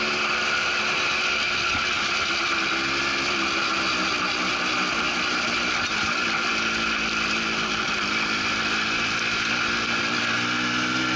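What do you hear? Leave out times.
Quad bike engine running while riding along a rough gravel track, its pitch rising and falling slowly with the throttle, with a steady high whine over it.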